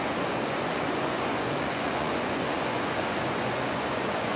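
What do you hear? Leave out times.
Water rushing and splashing steadily inside the filter boxes of a water treatment plant's filtration unit, a constant loud rush with no change in its flow.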